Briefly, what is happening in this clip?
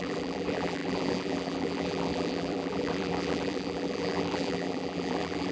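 Loaded container freight wagons rolling past at speed: a steady, loud rumble of steel wheels on the rails with rail-joint clatter and a faint, steady high-pitched whine from the wheels.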